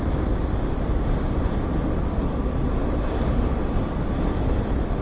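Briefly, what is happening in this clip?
Motorcycle running through city traffic, recorded from the moving bike: steady engine and road noise with wind rushing over the microphone.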